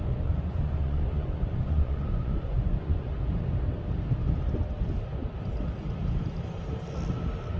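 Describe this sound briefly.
Small kids' dirt bike engine running at a distance, a faint note that comes and goes as the bike rides across the field, over a steady low rumble.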